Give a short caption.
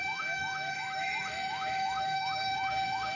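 Fire truck siren sounding continuously in a fast yelp.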